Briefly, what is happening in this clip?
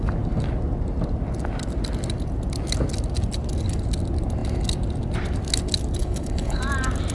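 Metal tags on a dog's collar jingling in scattered light clicks as the dog shifts about, over a low steady rumble.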